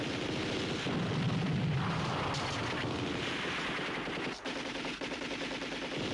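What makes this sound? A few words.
gunfire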